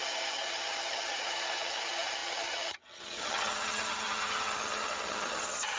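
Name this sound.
belt sander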